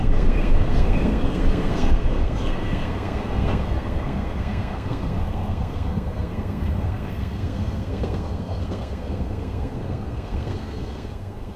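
Freight train of oil tank wagons rolling away over the rails: its rumble and wheel noise fade over the first half and then stay low as the train recedes.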